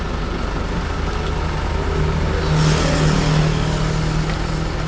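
A motor vehicle engine running steadily, with a vehicle passing on the road, loudest about three seconds in.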